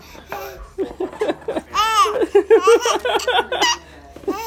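Infant boy laughing hard in a quick run of short bursts, with a longer rising-and-falling laugh about two seconds in and another near the end.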